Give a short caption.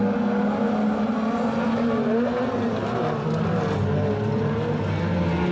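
Engines of several production-based autocross race cars running hard at once, their pitches rising and falling as they rev.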